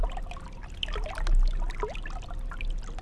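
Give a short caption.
Running water trickling and pouring without a break, full of small irregular splashes, over a faint steady hum.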